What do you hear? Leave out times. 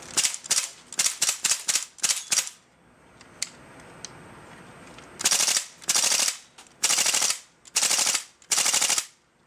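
Daytona Gun AKMS airsoft rifle, an HPA-fed gas-blowback rifle on the Escort system, firing single shots and rapid short bursts, with each shot clacking as the bolt cycles.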